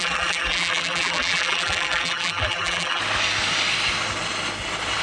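Handheld gas torch burning with a steady hiss. Its flame is heating a thick aluminum plate so that the Alumaloy brazing rod will flow through the joint.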